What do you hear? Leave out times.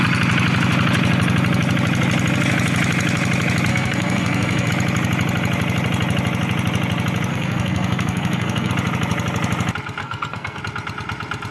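Kubota RD85 single-cylinder diesel engine of a Quick G1000 walking tractor running steadily under load while harrowing a flooded rice paddy.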